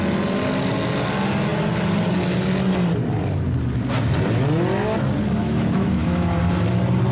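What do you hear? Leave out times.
Several demolition-derby car engines running at once on the track, overlapping.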